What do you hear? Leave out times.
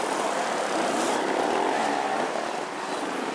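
Off-road motorcycles (enduro and trials bikes) revving, the engine note rising and falling again and again. Several bikes pass in turn, and the sound drops out sharply a few times.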